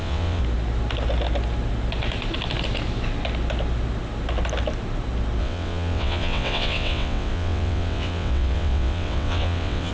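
Computer keyboard typing in several short bursts of keystrokes with pauses between them, as terminal commands are typed and entered. A low steady hum lies underneath.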